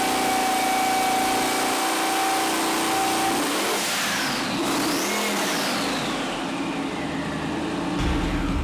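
Nelson Racing Engines 427 cubic-inch twin-turbo Chevy LS-based V8 running loud on an engine dynamometer. Between about four and six seconds in, a high whine falls and then climbs again. A deep low rumble comes in near the end.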